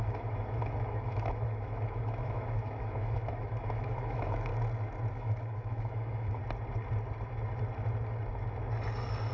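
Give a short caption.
Bicycle riding noise picked up by a handlebar-mounted GoPro Hero 4: a steady low rumble from the tyres on wet pavement and the camera mount vibrating.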